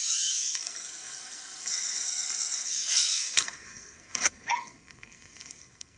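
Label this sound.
robot dog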